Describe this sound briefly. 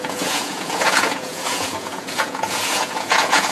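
Crisp fried potato fries tossed by hand in a stainless steel plate, rustling and clattering against the metal in irregular bursts. The dry, crackly rattle is the sign that the fries are crispy.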